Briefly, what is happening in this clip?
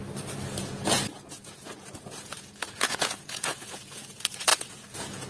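Plastic bubble wrap crinkling and rustling as it is pulled off a small potted plant.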